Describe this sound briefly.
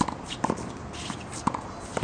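Tennis ball hit against a practice wall again and again: sharp pops of the racket strikes.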